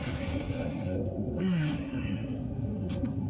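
A person chewing a mouthful of steak taco with her mouth closed, breathing out audibly through the nose, then a short falling hum of "mm" about one and a half seconds in.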